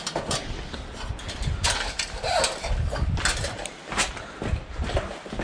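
Scattered light knocks and clicks from handling a metal rain gutter and the frame of a steel scaffold, a few of them a second or so apart, over a low rumble.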